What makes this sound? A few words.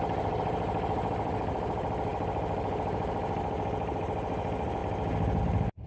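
boat engine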